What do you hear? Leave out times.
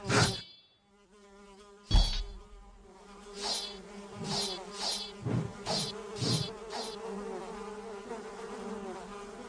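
A steady insect buzz throughout, cut by a series of sharp swishes and heavy thuds.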